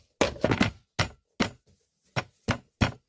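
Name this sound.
knocks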